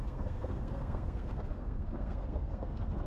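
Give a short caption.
4x4 driving over a rough, stony unsurfaced track: a steady low rumble with a constant patter of small knocks and crunches from stones and gravel under the tyres.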